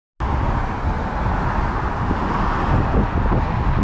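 Silence, then about half a second in a sudden start of steady wind buffeting the microphone, mixed with road traffic noise.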